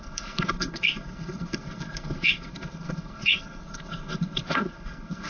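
Hands fitting a cable on a laser engraver's metal frame: scattered light clicks and rattles of cable and plastic parts, a few short high squeaks, and one sharper click about four seconds in.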